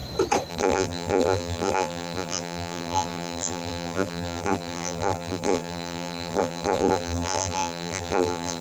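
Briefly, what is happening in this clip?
A hand screwdriver driving screws into a metal light-fixture mounting plate: irregular small metallic clicks and ticks, sometimes in quick runs.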